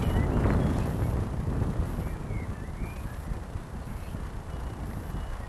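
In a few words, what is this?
RC plane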